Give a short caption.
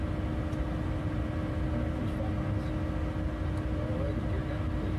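Cockpit noise of a Bombardier Challenger 350 jet on approach: a steady rush of air and jet drone with a held tone.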